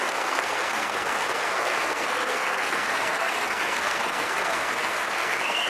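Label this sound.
applause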